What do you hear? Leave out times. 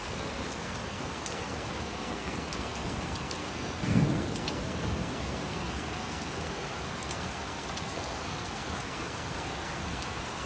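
Heavy rain pouring steadily.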